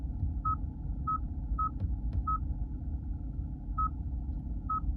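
Hyundai Ioniq 5 navigation touchscreen giving short button-press beeps as the map zoom-out button is tapped repeatedly: seven brief beeps, all at one pitch, at uneven intervals, with a pause of about a second and a half in the middle.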